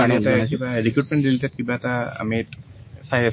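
A man speaking in a statement, pausing briefly about two and a half seconds in, over a steady high-pitched insect drone.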